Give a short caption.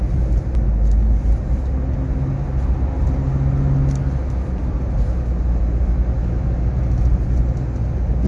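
Steady low rumble of engine and road noise heard from inside a moving car's cabin.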